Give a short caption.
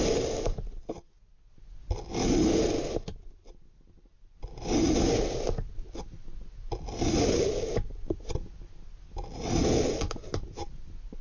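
White plastic knife slicing through packed purple kinetic sand.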